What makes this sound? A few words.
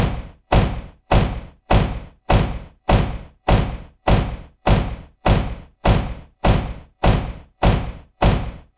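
car door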